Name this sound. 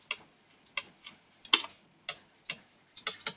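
stylus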